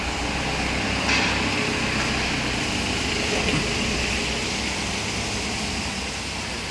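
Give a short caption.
Steady background machine noise, an even hum and hiss.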